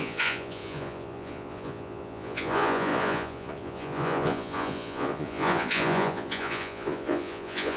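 Leather weekender bag being handled and its top zipper drawn open, a noisy stretch of zipping about two and a half seconds in, with scattered clicks and knocks from the metal hardware and leather.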